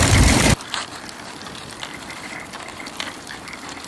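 A loud low rumble, like wind on the microphone, cuts off suddenly about half a second in. After it comes the faint rolling and scattered clicking of a handcycle's chain drive as it rides along a paved path.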